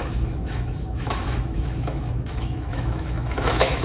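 Cardboard box being handled and opened: a few short scrapes and rustles, the loudest near the end, over a steady low hum.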